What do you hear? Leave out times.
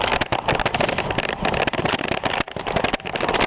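Steady rush of wind on the microphone with constant rattle and knocks from a Carrera Banshee X mountain bike riding fast down a rough forest dirt trail.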